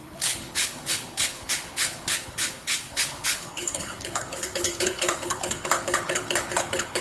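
A fork whisking beaten egg in a stainless steel bowl, the tines clinking and scraping against the metal in a quick, regular rhythm of about four strokes a second that speeds up about halfway through.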